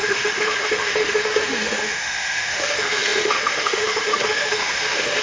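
A bathroom sink tap runs steadily into the basin, with splashing as water is scooped onto the face with cupped hands.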